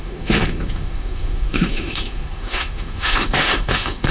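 Scattered soft clicks and rustles from tarot cards being handled, over a faint high chirp that repeats about twice a second and a steady high whine.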